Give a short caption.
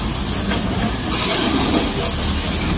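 High-pressure washer jet spraying water over a car's body, with the washer pump's steady hum underneath; the hiss swells as the jet hits the panels up close.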